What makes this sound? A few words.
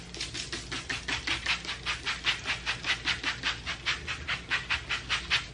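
spray bottle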